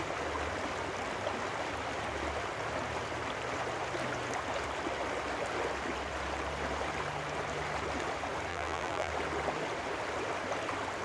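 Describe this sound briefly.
Small trout stream rushing over rocks in a shallow riffle: a steady, even rush of water that does not change.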